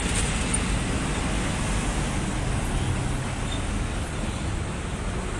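A Mercedes-Benz coach drives past close by and pulls away, its engine and tyre noise over steady road traffic, slowly getting a little quieter.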